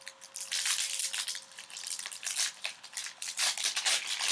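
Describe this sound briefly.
Foil wrapper of a 2015-16 O-Pee-Chee Platinum hockey card pack being torn open and crinkled by hand.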